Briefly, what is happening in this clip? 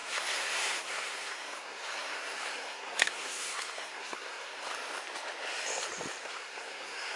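Footsteps of walking boots on a stony, leafy woodland track, irregular crunching steps over a steady background hiss.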